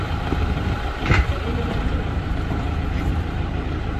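Vehicle engine idling steadily, with a short louder knock just over a second in.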